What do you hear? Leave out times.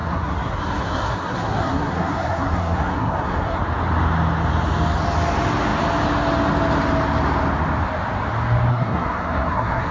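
Jet airliners on low final approach passing overhead: a steady broad jet-engine noise with faint whining tones that slide down in pitch as the aircraft pass.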